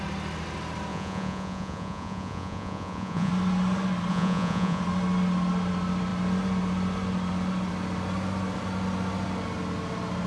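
Heavy diesel engine running steadily with a low hum. About three and a half seconds in it gets louder and its tone firms up, as if under more throttle.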